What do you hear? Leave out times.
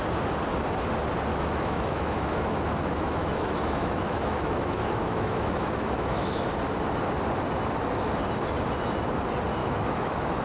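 Steady hum of distant city and highway traffic, with a high insect buzz over it and short high chirps coming in groups now and then.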